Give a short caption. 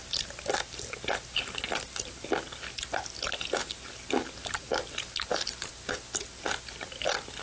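Close-miked chewing of raw spoon worm.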